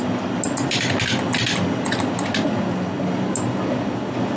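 Computer keyboard clicking: a quick run of keystrokes about a second in, then a few scattered single clicks, over a low steady room hum.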